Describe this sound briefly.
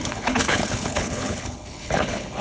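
A mountain bike clattering over rocks and roots on a dirt trail.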